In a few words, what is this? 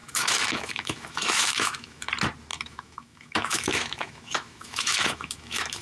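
paper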